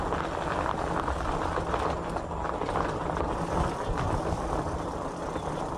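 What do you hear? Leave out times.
E-bike rolling over a rough dirt and gravel track: tyres crunching and the bike rattling with many small knocks over bumps, over a steady low rumble of wind on the microphone.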